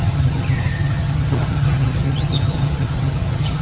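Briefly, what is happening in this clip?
A few short, high-pitched animal calls, each rising and falling in pitch, over a steady low rumble.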